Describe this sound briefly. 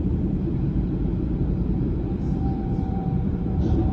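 Passenger train rolling along the track, heard from inside the carriage: a steady rumble with a constant low hum.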